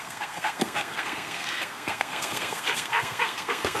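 Halvstövare hound whining and panting eagerly as it pulls on its leash, with quick footsteps and scuffs on the ground.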